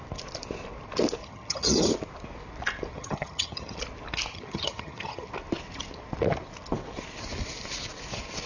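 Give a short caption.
Close-miked eating sounds of someone chewing pork and rice: a steady run of wet chewing clicks and smacks.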